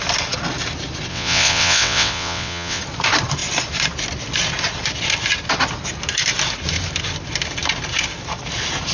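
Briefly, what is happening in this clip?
Hands threading thin wires and fibre-optic strands through an opening in a plastic model deck panel.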